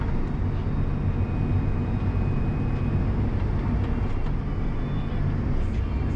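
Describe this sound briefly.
John Deere 7250R tractor's diesel engine running steadily under load while driving on the road, heard from inside the cab as an even low drone.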